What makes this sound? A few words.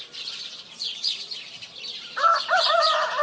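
birds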